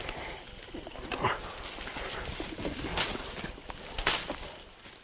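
Footsteps crunching through dry leaf litter on a rainforest floor, with the sharpest crunches about halfway through and near the end, and birds calling in the forest behind.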